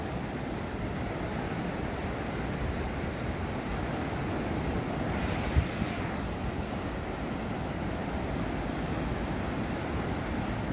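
Sea surf washing onto a beach as a steady rushing noise, with wind on the microphone. One wave swells louder about five seconds in, and there is a short bump just after it.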